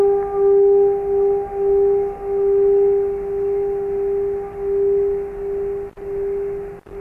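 Tibetan singing bowl sung by rubbing a wooden stick around its rim: one sustained ringing tone with a fainter higher overtone, swelling and fading in a slow wavering pulse and gradually growing quieter.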